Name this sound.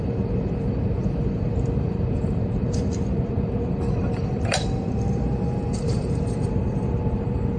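ambient rumble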